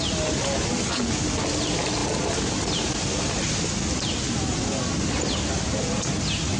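Birds chirping outdoors: short, quick downward-sweeping chirps about once a second, over a steady background hiss.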